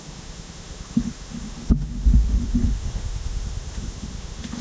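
Low rumbling thumps from the camera being handled and moved, with one sharp knock about two seconds in, over a steady low background hum.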